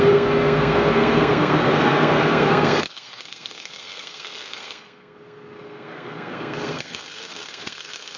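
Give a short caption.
MIG welding arc crackling in short runs as a steel prop tube is tack welded to the hull bulkhead.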